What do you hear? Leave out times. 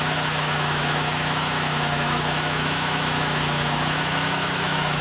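Band sawmill running and cutting through a log: a steady engine drone under the high hiss of the blade in the wood.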